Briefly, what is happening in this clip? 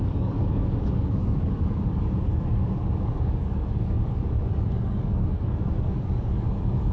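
Steady road rumble of a car driving at speed, heard from inside the car, with a deep low rumble.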